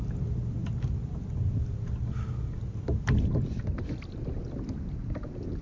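Wind buffeting the microphone and water slapping against a kayak's hull in a choppy bay, with a few sharp knocks; the loudest knock comes about three seconds in.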